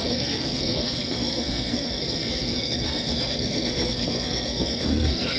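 Night insect chorus: a steady, high chirring of crickets that carries on without a break.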